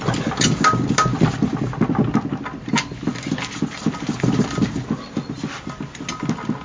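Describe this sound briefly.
Hand ratchet clicking rapidly in repeated runs as valve body bolts on a Ford 5R55S automatic transmission are backed out, with a few sharp metal clicks in between.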